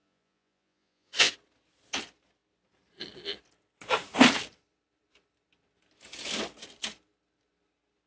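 Small hard objects clicking and clattering as they are handled and set down, in about five short bursts, the loudest a sharp knock about halfway through.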